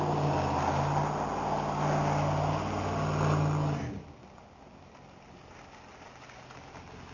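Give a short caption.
Pickup truck engine being revved hard as the truck is driven around, the pitch rising and falling over and over.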